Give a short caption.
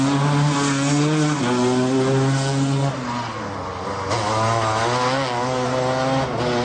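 Racing Piaggio Ape three-wheeler engine revving hard up the hill climb, its pitch climbing and dropping again and again as it shifts through the gears.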